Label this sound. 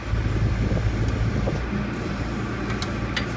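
backhoe engine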